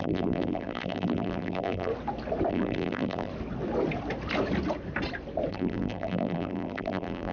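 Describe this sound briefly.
Water slapping against the hull of a drifting fishing boat, a steady rough wash broken by irregular sharp knocks and clicks.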